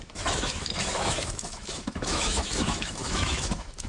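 Gritty crunching and scraping of loose sand and gravel underfoot and against the body while moving through a narrow tunnel. The noise comes in long stretches, with a couple of brief pauses.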